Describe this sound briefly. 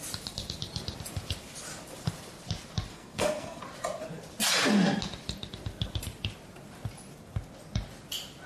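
Chalk on a chalkboard: a long run of small, quick taps and scratches as formulas are written.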